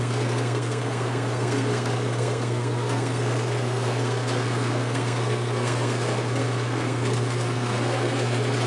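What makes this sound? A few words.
metal machine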